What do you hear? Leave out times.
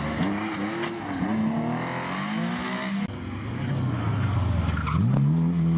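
Historic rally cars, among them a Porsche 911, an Opel Manta and a Mercedes SL, racing past one after another, each engine revving hard and dropping back on lifts and gear changes, about six rises and falls in all. Tyres scrub on the corner surface.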